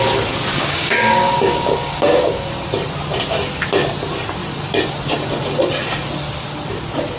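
Metal spatula knocking and scraping against a large aluminium wok as a bubbling chilli and soy sauce mixture is stirred. There are several ringing knocks, about one a second, over a low steady sizzle.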